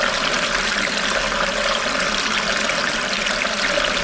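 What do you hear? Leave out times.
Steady running-water ambience of a flowing stream.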